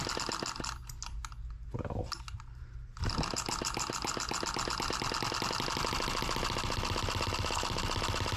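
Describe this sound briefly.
Miniature single-cylinder M17B model gas engine being hand-started.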